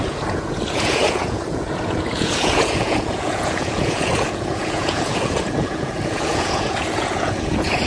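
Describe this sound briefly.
Wind buffeting the microphone over water lapping at the river shore, a steady rushing noise.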